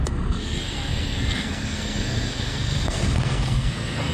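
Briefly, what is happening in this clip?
A small motor scooter's engine runs as it is ridden along a rough dirt path, with knocks and rattles from the bumpy track.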